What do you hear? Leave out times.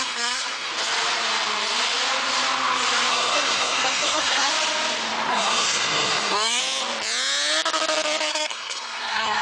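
BMW M5 drift car's engine revving hard, its pitch rising and falling over and over as it slides through the corners.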